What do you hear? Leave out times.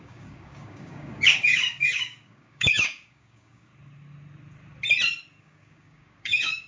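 Caged Alexandrine parakeets giving short, harsh squawks: one call, a quick run of three.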